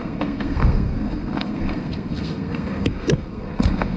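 Footsteps on gravel and camera handling: a steady low rumble with scattered clicks, and a few sharp knocks about three seconds in.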